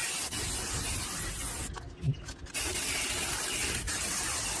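Aerosol spray-paint can hissing in two long bursts, with a short break about two seconds in where a single sharp knock is the loudest sound.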